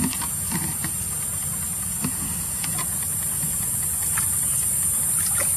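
A macaque wading through shallow muddy water, with faint scattered splashes and ticks over a steady high hiss and a low rumble.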